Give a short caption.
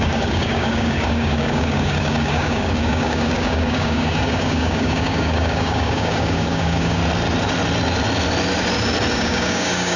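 Mack semi tractor's diesel engine running flat out under load as it pulls a weight-transfer sled, black smoke pouring from the stack.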